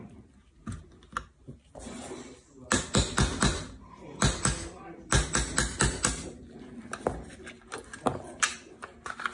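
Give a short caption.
Sharp metallic clicks in quick runs of three or four from an HK P30 pistol's hammer and trigger mechanism being worked by hand, with quieter handling noise between. The trigger is dead after a short reset kit install and is being checked.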